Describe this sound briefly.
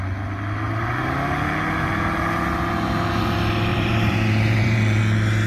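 Ultralight tow plane's engine and propeller throttling up for an aerotow takeoff.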